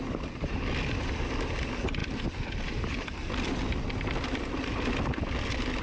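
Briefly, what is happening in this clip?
Mountain bike being ridden over a rough trail: continuous rattling of the bike and tyre noise with many small knocks, and a deep wind rumble on the microphone.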